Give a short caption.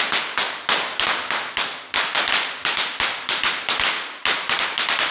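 Firecrackers going off on the ground in rapid, unbroken strings of sharp pops and crackles, in irregular clusters with a few brief lulls.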